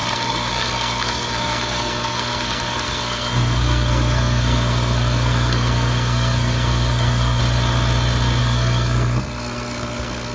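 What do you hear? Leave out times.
Coffee dispensing machine running as it pours a drink into a foam cup.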